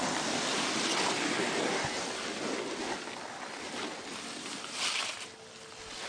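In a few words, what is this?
wind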